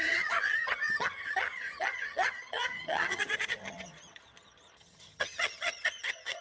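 A person laughing hard in a quick, repeated "ha-ha-ha" for about three seconds, then, after a short lull, laughing again, faster.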